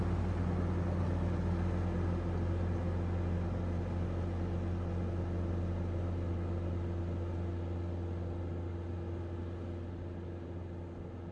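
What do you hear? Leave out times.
Diesel tractor engines, a Mahindra and a three-cylinder Swaraj 744 FE, running steadily under heavy load while hauling a fully loaded, stuck trolley out of soft ground. The sound fades slowly as they move off.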